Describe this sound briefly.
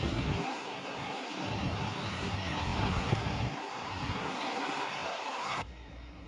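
Skymark Boeing 737's jet engines running as it taxis: a loud, steady roar with a low rumble that comes and goes.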